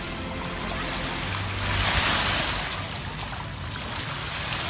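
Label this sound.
water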